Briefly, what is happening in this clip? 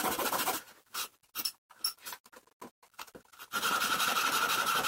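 Fine-toothed hand saw cutting into a thin wooden bulkhead frame of a model ship hull, in quick continuous strokes.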